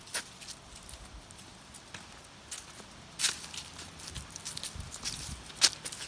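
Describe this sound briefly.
Footsteps of a person and a dog walking a dirt trail covered in dry fallen leaves.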